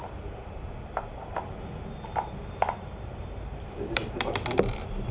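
Light plastic clicks and ticks as a screwdriver works on the end cap of a plastic electric mosquito-killer lamp and the cap is pulled off. A quick run of rattling clicks follows about four seconds in, then a soft thump as the lamp body is set down on the table.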